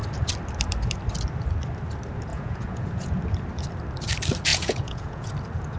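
Black squirrels foraging right at the microphone: scattered small clicks and crackles, with denser bursts of crunching about four seconds in, over a steady low rumble.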